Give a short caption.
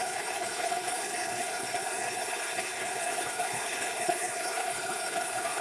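Handheld craft heat tool blowing steadily to dry wet watercolour paint: a rush of air with a constant motor whine.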